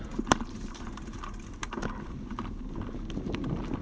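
Bicycle rolling slowly over a rough dirt forest trail: a steady low rumble of tyres and frame, with scattered rattling clicks and knocks, the sharpest about half a second in.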